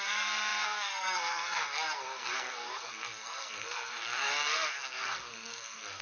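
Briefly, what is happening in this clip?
Handheld rotary tool spinning a felt polishing wheel against the metal bell of a Littmann stethoscope chest piece; the motor's whine wavers continually up and down in pitch.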